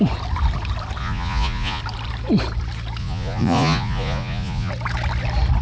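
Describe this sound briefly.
Wet mud and muddy water sloshing and trickling under hands digging around a buried freshwater mussel.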